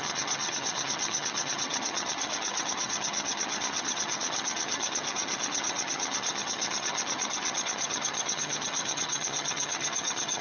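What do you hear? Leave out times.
Milling machine running through a roughing cut in Ampco 18 wear bronze.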